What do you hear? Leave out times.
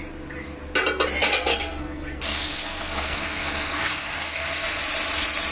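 Marinated fish pieces frying in hot mustard oil in a kadhai.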